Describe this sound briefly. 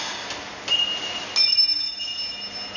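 Conveyor-belt needle detector machine giving short high-pitched tones on and off.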